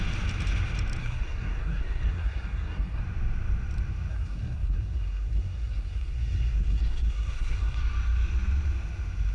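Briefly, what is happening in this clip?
Car driving, heard through a camera mounted on the outside of the car: a steady low wind rumble with road and tyre noise.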